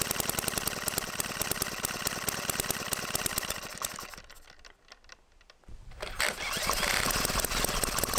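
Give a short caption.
Hoglet model V-twin petrol engine running with rapid, even firing.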